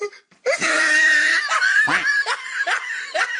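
A person laughing hard in repeated bursts, starting about half a second in after a brief pause.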